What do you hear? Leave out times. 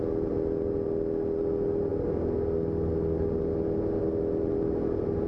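Cessna 172's piston engine and propeller running steadily, heard inside the cabin.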